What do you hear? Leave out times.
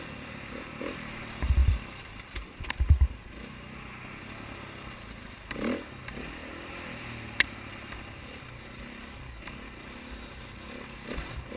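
KTM 450 XC-W dirt bike's single-cylinder four-stroke engine running at changing revs while riding rough singletrack, with scattered knocks and clatter as the bike hits bumps.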